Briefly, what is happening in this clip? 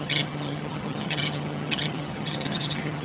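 Grey-capped pygmy woodpeckers calling at the nest: short, sharp, high notes scattered throughout.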